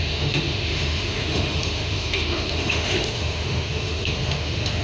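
Roll kababs deep-frying in a wok of hot oil: a steady sizzling hiss with a few small pops and crackles.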